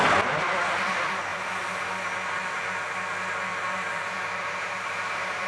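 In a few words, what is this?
blender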